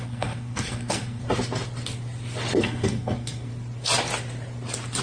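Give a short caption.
Scattered rustles and light clicks of hands working potting soil and pots.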